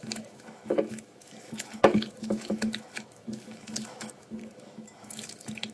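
A hand squelching and slapping thick, wet gram-flour and rice-flour batter in a bowl in irregular bursts, loudest about two seconds in. This is the batter being worked smooth as water is added, and it is still thicker than dosa batter.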